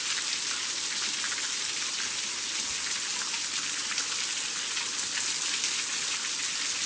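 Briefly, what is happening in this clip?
Water falling from a rock overhang and splattering on the rock below, a steady hiss like heavy rain.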